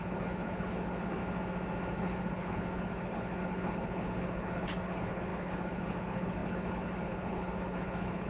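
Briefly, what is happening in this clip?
An engine idling: a steady, even hum that holds one low pitch throughout.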